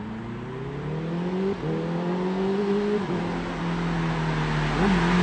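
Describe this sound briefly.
An approaching road vehicle's engine accelerating through the gears, its pitch climbing and dipping at each upshift, growing steadily louder.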